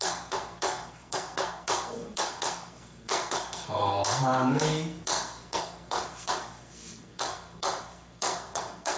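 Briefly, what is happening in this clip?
Chalk writing on a blackboard.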